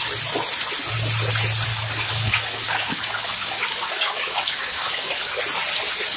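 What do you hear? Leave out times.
Thin waterfall trickling in strands over a rock ledge into a shallow creek pool: a faint, steady splashing hiss with small drips and ticks.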